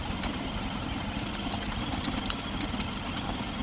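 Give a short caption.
A steady machine-like hum runs under kitchen work.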